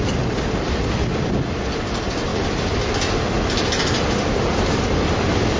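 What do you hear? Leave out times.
Freight train cars rolling past: a steady rumble of steel wheels on the rails, with clickety-clack as the wheels cross rail joints.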